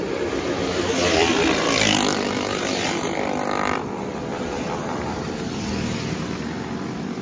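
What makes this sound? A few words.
motorcycle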